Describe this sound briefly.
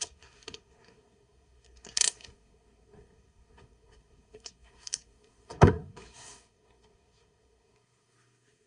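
Hand tools and small metal engine parts clicking and clanking while a cam chain tensioner is fitted to a Honda XR200 engine.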